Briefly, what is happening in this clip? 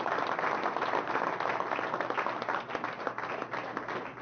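Audience applauding.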